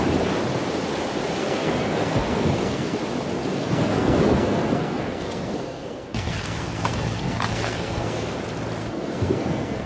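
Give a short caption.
Wind buffeting the microphone over the rush of sea water along a sailboat's hull, rising and falling in swells.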